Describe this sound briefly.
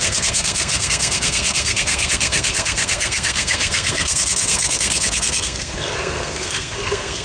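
A wooden hand-drill spindle is spun back and forth between the palms against a wooden hearth stick to make friction fire.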